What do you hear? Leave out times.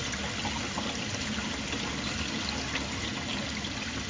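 Tap water running steadily into a stainless steel bowl of water in a sink, splashing and churning as salt and dirt are rinsed off sea cucumbers.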